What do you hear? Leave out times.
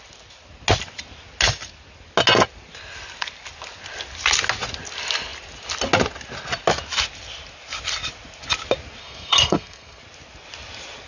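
Repeated chopping strikes, a blade cutting into something on a hard surface.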